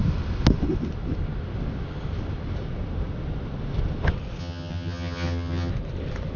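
A steady low rumble with a few light knocks and clicks from handling inside an air handler's sheet-metal cabinet.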